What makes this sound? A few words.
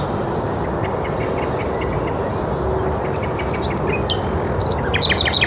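nightingale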